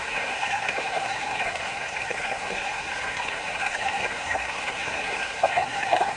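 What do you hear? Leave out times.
Underwater river ambience: a steady rushing of flowing water, heard below the surface. Small irregular crackles and a faint steady high hum run through it.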